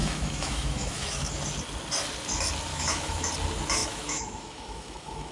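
Thick pumpkin halwa sizzling in a steel kadai while a steel ladle stirs and scrapes it against the pan, with repeated short scrapes. The sizzle cuts off suddenly about four seconds in, leaving a few faint clicks.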